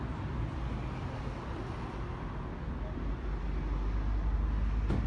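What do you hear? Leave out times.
Vehicle and traffic noise.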